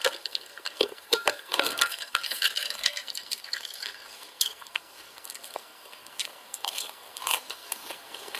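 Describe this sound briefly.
Scattered clinks and clicks of chopsticks against dishes while someone eats fried chicken (karaage) and chews.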